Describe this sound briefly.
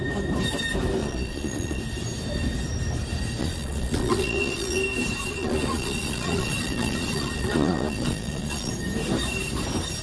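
Passenger train carriage running along the track, heard from on board: a steady low rumble of the wheels, with thin, high squealing tones from the wheels that come and go.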